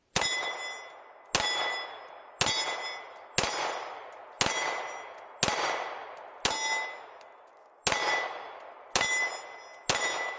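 Ten shots from a Bersa TPR9 9mm pistol, about one a second with a slightly longer pause before the last three, each met by the ring of the steel plate targets being hit.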